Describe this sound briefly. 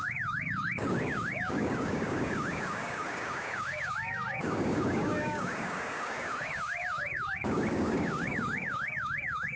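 A car alarm warbles without pause.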